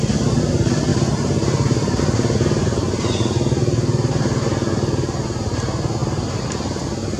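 An engine running steadily as a low rumble.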